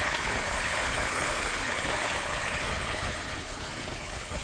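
Off-road tour bus driving up a volcanic cinder track, heard from inside the vehicle: a steady engine rumble with tyre and road noise.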